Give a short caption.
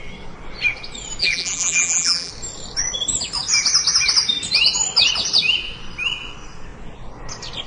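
Wild songbirds singing in woodland: a busy mix of high chirps, fast trills and runs of repeated whistled notes.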